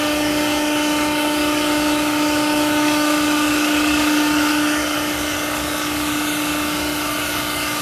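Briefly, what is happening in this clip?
Hydraulic pump unit of a vertical used-clothes baler running with a steady hum.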